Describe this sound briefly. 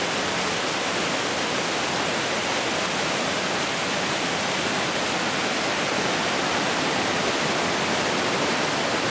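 Mountain torrent rushing over rapids and small falls in a narrow rock gorge: a loud, steady roar of white water.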